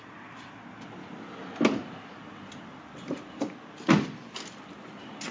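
A car's rear door being handled and shut: a run of knocks and thumps, the loudest thud about three and a half seconds in.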